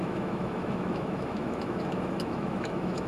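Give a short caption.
Steady hum inside a car's cabin, with scattered faint clicks of someone chewing a bite of cheeseburger.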